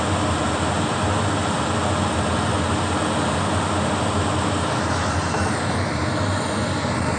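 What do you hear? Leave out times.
Steady, even background hiss (room tone) with no distinct events.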